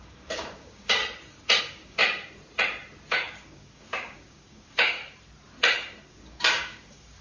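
Plastic queen roller cage and its plug being handled and fitted together, giving a series of about ten sharp clicks, one every half second to second, that stop about six and a half seconds in.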